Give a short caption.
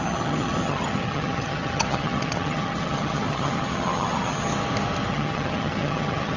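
Benchtop solder fume extractor fan running steadily, an even hiss with a faint hum.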